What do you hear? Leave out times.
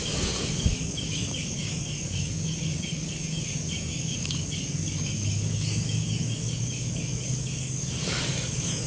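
Outdoor field ambience: a steady high-pitched chorus of insects such as crickets, with a few faint brief rustles.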